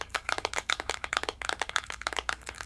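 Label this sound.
nail tapping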